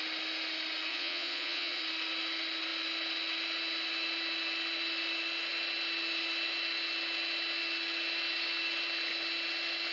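Electric hand mixer running steadily, its beaters whipping cream in a stainless-steel bowl until it thickens and foams. A continuous motor hum with a high whine over it.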